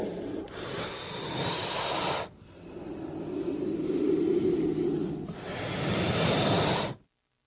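Snake hissing in several long, drawn-out breaths, each swelling louder, the last one cutting off suddenly about seven seconds in.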